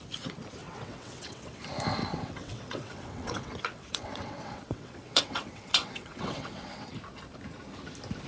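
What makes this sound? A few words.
clicks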